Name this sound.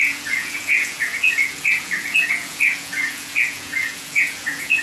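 birds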